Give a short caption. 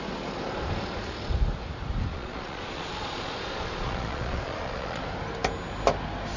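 Steady outdoor urban background noise with a low hum of traffic.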